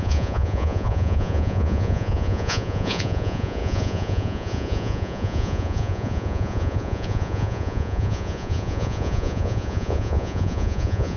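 Fingers and palms rubbing and pressing over a vinyl decal on a van's side panel, scuffing across the film to squeeze out trapped air bubbles. A few sharp clicks come about two and a half seconds in, over a steady low rumble.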